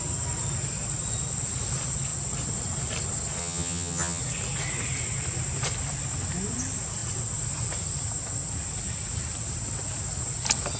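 Steady high-pitched insect drone, with a few brief clicks from rustling leaves.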